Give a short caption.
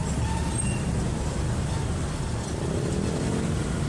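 Steady low rumble of wind on the microphone and road noise from riding an e-bike.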